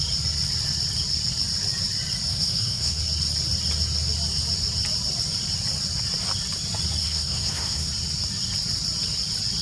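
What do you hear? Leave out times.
A chorus of insects droning steadily at a high pitch, over a low steady rumble.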